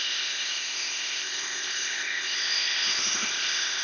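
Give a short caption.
ST777 electric sheep shearing clipper running steadily with a high-pitched whine as its cutter head works through a sheep's fleece.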